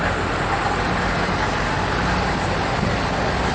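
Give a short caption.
Steady low rumble of idling vehicle engines mixed with city street noise.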